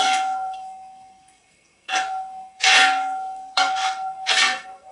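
A metal spoon clanks against the side of a large aluminium pot while a thick curry is stirred. There are about five knocks, each leaving a ringing tone that fades away.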